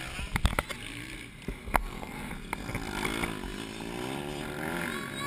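Knocks and bumps of a helmet camera being handled during the first half, then motocross bikes' engines revving, their pitch rising and falling.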